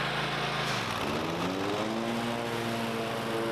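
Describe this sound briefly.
Toro TimeCutter MyRide zero-turn mower's engine running under load as it mows thick, tall, wet field grass.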